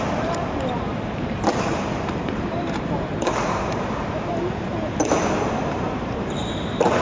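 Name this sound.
footsteps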